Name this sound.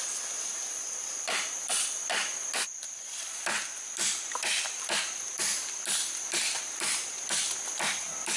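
machete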